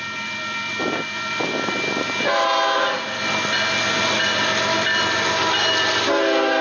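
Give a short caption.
Union Pacific freight train approaching and passing, its Nathan K5HL five-chime air horn sounding the grade-crossing pattern.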